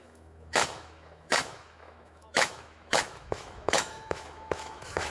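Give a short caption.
A competitor's pistol fired in a rapid string of about a dozen shots, mostly in quick pairs (two shots per target) with short pauses between, the last few weaker.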